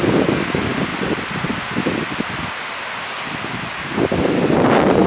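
Wind rumbling and rustling against a phone microphone, rough and uneven, swelling louder for about a second near the end.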